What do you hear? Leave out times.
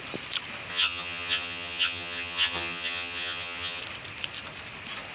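Close-miked wet chewing and lip smacking while eating grilled meat.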